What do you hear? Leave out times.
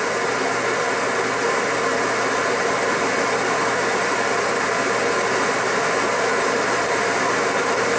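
Shower water running steadily, a continuous spray with no breaks.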